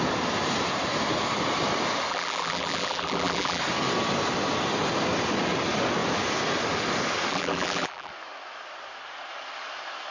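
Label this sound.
tractor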